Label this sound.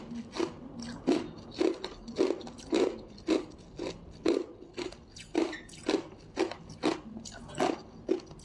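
ice chewing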